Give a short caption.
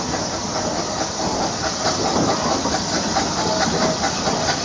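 Narrow-gauge steam train running, heard from a carriage: wheels clicking over the rail joints under a steady steam hiss from the Beyer-Peacock 0-6-0T tank locomotive.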